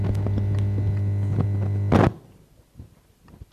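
A steady low electrical hum from the church sound system after the hymn ends. About two seconds in it stops with a short thump, and near silence follows.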